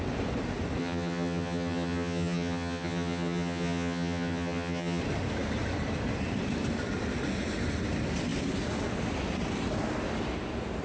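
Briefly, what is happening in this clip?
Freight train of autorack cars passing at speed through a grade crossing.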